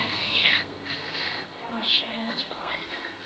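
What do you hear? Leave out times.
A person whispering, breathy syllables with little voice in them.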